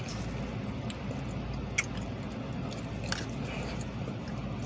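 A man chewing a mouthful of red beans, with a few light clicks, over a steady low hum inside a parked car. The sharpest click comes about two seconds in.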